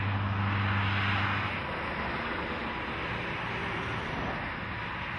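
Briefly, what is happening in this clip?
Heavy trucks and cars passing on a highway.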